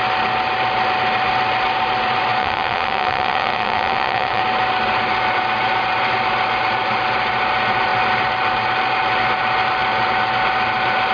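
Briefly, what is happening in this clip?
Froth Au Lait automatic milk frother running, its motor whirring steadily at an even pitch with one clear high tone on top.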